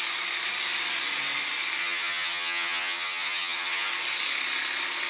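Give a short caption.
Electric sheep-shearing clipper running continuously as it cuts through a sheep's fleece: a steady whine with a lower hum beneath it.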